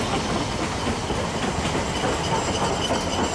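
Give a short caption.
Narrow-gauge railway carriages rolling past on steel rails, the wheels clicking over the rail joints, with a thin high wheel squeal on the curve.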